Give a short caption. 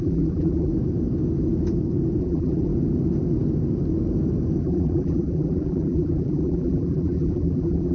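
Cabin noise of a Boeing 737-800 airliner in flight: a loud, steady low roar of its CFM56 jet engines and the airflow over the fuselage.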